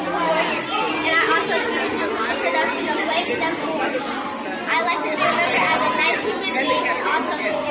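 Many people talking at once in a large hall: a steady babble of overlapping children's and adults' voices, with no single voice standing out.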